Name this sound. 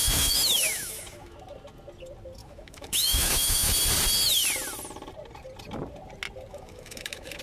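power tool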